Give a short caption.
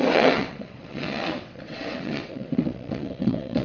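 Metal ceiling-fan motor parts being handled and fitted together.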